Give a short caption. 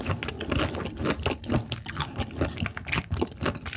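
Close-miked chewing and wet mouth sounds of someone eating seafood: a dense run of small wet smacks and clicks.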